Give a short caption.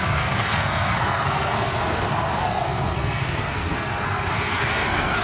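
Boeing 737-400's CFM56 turbofan engines running at taxi power as the jet rolls along the runway.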